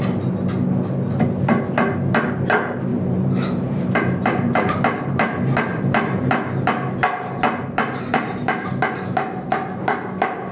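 Hammer blows on metal, a quick run of five, then a steady run of about twenty at roughly three a second, each strike ringing briefly. A steady low hum runs underneath.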